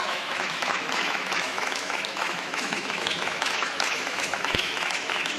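Audience applauding, many hands clapping steadily after a point in a table tennis match, with a single low thump about five seconds in.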